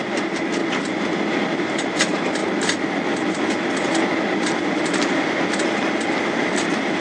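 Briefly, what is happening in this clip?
Steady cabin noise inside a Boeing 737-800 descending toward landing: its CFM56 engines and the rush of air over the fuselage, with a faint steady whine.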